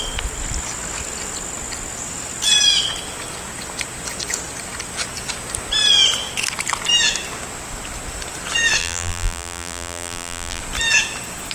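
Birds calling: a short, harsh call with several overtones, repeated about six times at irregular gaps of two to three seconds.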